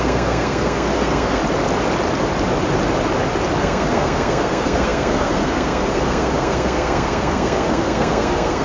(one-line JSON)
{"title": "Laguna Negra, Picos de Urbion - Queda de agua, Laguna Negra", "date": "2013-04-16 10:00:00", "description": "Queda de agua na Laguna Negra em Picos de Urbion. Mapa Sonoro do rio Douro. Waterfall at Laguna Negra, Picos de Urbion. Douro River Sound Map.", "latitude": "41.99", "longitude": "-2.86", "altitude": "2006", "timezone": "Europe/Madrid"}